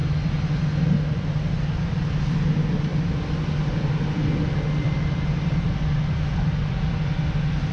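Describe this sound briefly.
Steady low mechanical drone of heavy machinery, one unchanging hum over a low rumble.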